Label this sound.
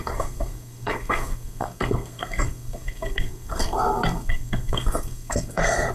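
computer mouse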